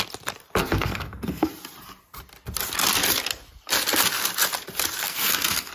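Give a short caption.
Tissue paper rustling and crinkling in a cardboard shoebox, with dull thuds from the box and the sneakers being handled.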